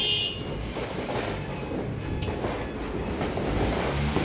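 Dense crackle of firecrackers going off in rapid, irregular succession over a low rumble, with a short higher burst at the very start.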